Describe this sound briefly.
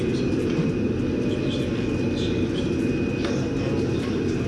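A steady low rumble, like a machine or fan running, with a thin high whine above it and a few light clicks. It holds level throughout.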